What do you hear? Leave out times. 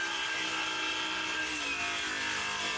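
A few knocks.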